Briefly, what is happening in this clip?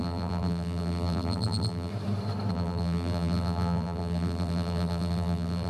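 Metal lathe running steadily with its motor and drive humming, turning a steel shaft while the tool takes a cut to form a shoulder; a faint high tone from the cut comes and goes.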